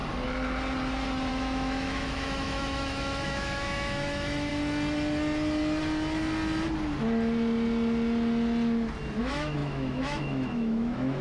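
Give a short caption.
Mercedes-Benz C300 race car's engine heard from inside the cockpit on a hot lap.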